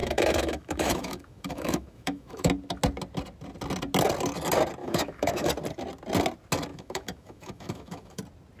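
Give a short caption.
Aluminium foil holding cornstarch chunks being crinkled and squeezed close to the microphone.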